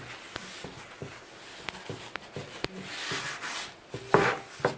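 A cloth rubbing mineral oil into a wooden cutting board: faint swishing strokes with a few soft ticks, the loudest swipes about four seconds in.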